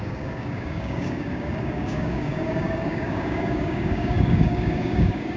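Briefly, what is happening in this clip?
Vy Class 69 electric multiple unit pulling away, its traction motors whining and rising in pitch as it gathers speed, with the wheels rumbling and clattering over the rails.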